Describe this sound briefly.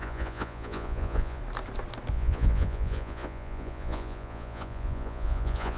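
Plastic and cardboard packaging of a Pokémon TCG collection box being handled and opened, with irregular small clicks and crackles throughout, over a steady low hum.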